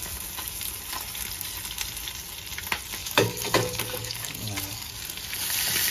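Stingray fillet frying in a shallow pool of hot butter in a frying pan: a steady sizzle, with a few sharp clicks of wooden chopsticks against the pan about two and a half seconds in. The sizzle grows louder near the end as the fillet is pushed around in the butter.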